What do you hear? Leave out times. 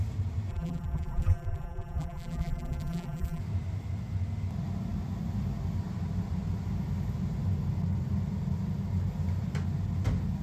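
Steady low hum of running kitchen machinery.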